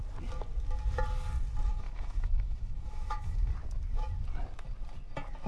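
Crackling, rustling handling noise and scuffing steps on grass and gravel, with wind rumbling on the microphone and a few short, high chirping tones.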